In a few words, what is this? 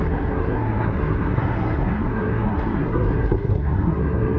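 car exhaust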